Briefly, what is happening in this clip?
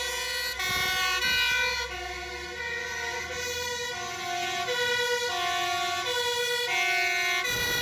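Two-tone sirens of fire engines on an urgent run, the high and low notes alternating steadily; in the later part more than one siren sounds at once, out of step. Truck engine rumble under the sirens.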